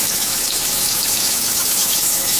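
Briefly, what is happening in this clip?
Rolled belt fish (hairtail) fillets sizzling as they pan-fry in hot oil in a black steel frying pan, a steady hiss with many small pops and crackles.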